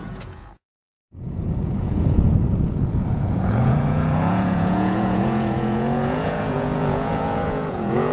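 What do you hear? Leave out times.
Formula Offroad buggy's engine revving hard under full load as it climbs a steep dirt hill.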